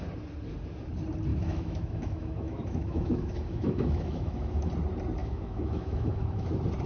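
Cabin noise of a moving public-transport vehicle: a steady low rumble with a faint hum and a few brief rattles.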